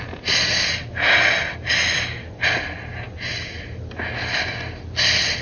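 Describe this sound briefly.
A woman's heavy, frightened breathing.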